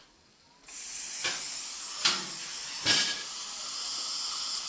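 Dental equipment hissing steadily, starting about a second in, with three brief louder spurts.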